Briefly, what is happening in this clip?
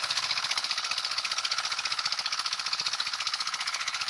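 Small single-cylinder Greaves engine running steadily with a rapid, even beat while it drives a centrifugal water pump. The rush and splash of the pump's outflow hitting the ground and the pond runs under it.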